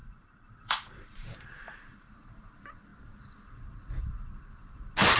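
A single loud shotgun shot near the end, fired at an incoming dove, which falls. Before it, faint cricket chirping and one sharp click about half a second in.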